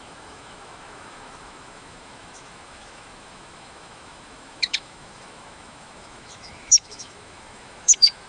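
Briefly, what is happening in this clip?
European goldfinch giving short, sharp call notes in scattered groups of one to three.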